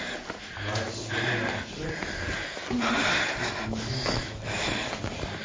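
Soft breathing and sniffing close to the phone's microphone, in slow swells, with faint voices in the background.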